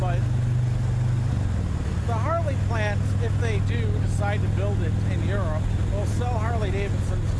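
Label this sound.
motorcycle engine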